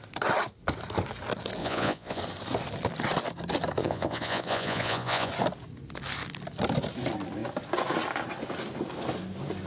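Sealed trading-card boxes being unwrapped and handled: plastic shrink wrap crinkling and tearing, with cardboard boxes scraping and knocking on the table.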